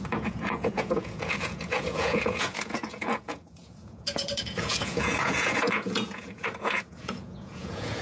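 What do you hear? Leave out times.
Metal hand tools clinking and knocking against metal in scattered bursts of sharp clicks, as the old ABS sensor cable is worked free from the van's underside.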